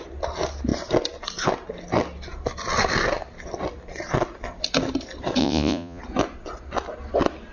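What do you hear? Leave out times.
Ice being bitten and chewed: many sharp, quick crunches and crackles of frozen purple ice breaking between the teeth.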